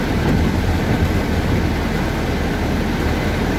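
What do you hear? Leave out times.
Inside a car's cabin in the rain: the steady low rumble of the engine and of tyres on a wet road, with rain hitting the windshield and roof. A few slightly louder moments stand out along the way.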